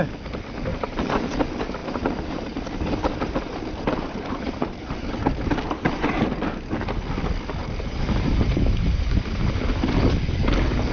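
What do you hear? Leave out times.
Mountain bike riding fast down a dirt forest trail: heavy wind buffeting on the microphone over the rattle and knocks of the bike and its tyres on dirt and leaves.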